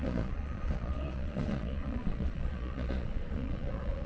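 Electric commuter train running along the track, heard from inside the lead car behind the driver's cab: a steady low rumble with occasional clicks from the wheels on the rails.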